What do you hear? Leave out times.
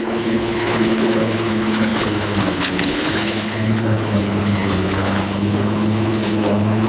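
Corded electric lawn mower with a 35 cm cut, running steadily as it is pushed through long grass. Its motor hum drops briefly in pitch a few times as the blade slows in thicker grass, with scattered ticks and crackles of cuttings striking the blade and deck.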